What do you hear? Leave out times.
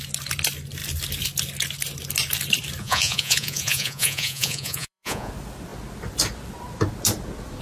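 Hands kneading and squeezing white fluffy slime, giving rapid, irregular crackling clicks and pops.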